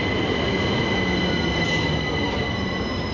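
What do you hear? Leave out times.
Southeastern Class 375 Electrostar electric multiple unit running into a station and braking to a stand.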